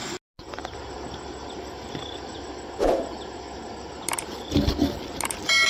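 A few sharp knocks, then one loud bell-like metallic ring, struck once and dying away over about a second and a half.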